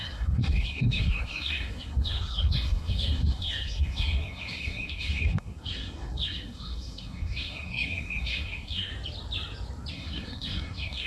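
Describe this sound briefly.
Birds singing.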